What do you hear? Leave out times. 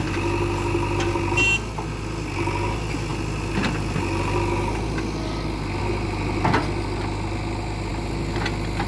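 JCB 3DX backhoe loader's four-cylinder diesel engine running steadily while the backhoe arm works, with a few short, sharp knocks.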